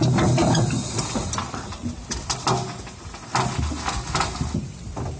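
Waryński K-406 excavator at work on rubble: its engine surges again and again under load as the hydraulics are worked, with sharp metallic clanks and creaks from the machine.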